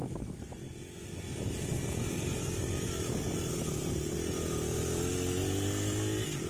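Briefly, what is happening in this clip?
Small ATV engine running close by, its pitch shifting up and down with the throttle.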